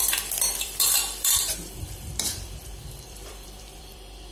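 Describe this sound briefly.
Steel spoon scraping and clinking against a steel bowl and kadai as spinach purée is emptied into a pan of frying onions and tomatoes, over a faint sizzle.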